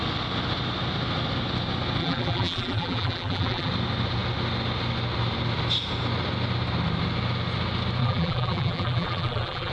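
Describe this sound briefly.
Steady hum of a standing steam excursion train's idling machinery, with a faint high whine on top and a few faint clicks.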